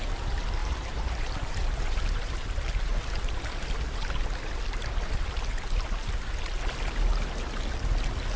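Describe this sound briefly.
Steady rushing water, with a deep low rumble beneath it.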